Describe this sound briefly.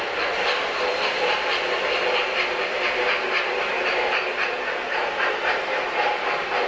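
O-scale three-rail model freight train rolling past, its wheels clicking rapidly over the track.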